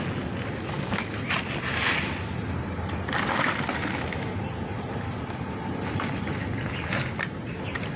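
A gloved hand scooping soil, debris and bones out of an opened coffin: rustling and scraping with a few sharper crackles, the strongest about one and a half and three and a half seconds in, over a steady background hiss.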